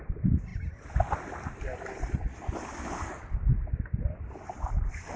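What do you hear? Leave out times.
Small waves lapping and washing up onto a sandy shore.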